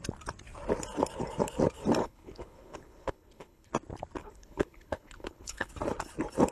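Close-miked eating: wet crunching and smacking as a mouthful of crisp, chewy pickled papaya shreds is chewed, heard as a quick run of sharp clicks. Near the end, slurping from a bowl of rice porridge.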